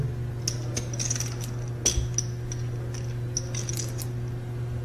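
Poker chips clicking together as players handle and riffle them at the table: faint, irregular clicks over a steady low hum.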